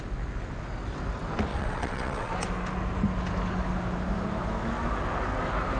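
Street noise from a bicycle riding through a city: a steady rumble with a few sharp clicks, and a low steady hum from about one and a half seconds in that rises slightly in pitch near the end.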